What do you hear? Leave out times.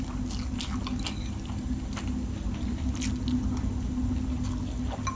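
Close-miked eating: wet chewing and small mouth clicks as a person eats Maggi noodles and chicken biryani, over a steady low hum.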